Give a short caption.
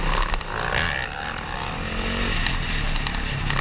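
Dirt bike engines running at riding speed, heard from the rider's own bike with other bikes close by. Wind buffets the helmet-camera microphone throughout.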